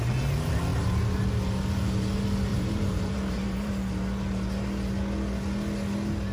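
Mud truck's engine revving up within the first second and held at high revs for about six seconds while its wheels churn through deep mud, then dropping off near the end.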